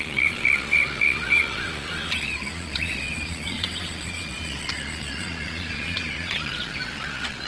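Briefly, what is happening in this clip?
Dawn chorus of several wild birds: many chirps, whistles and short trills.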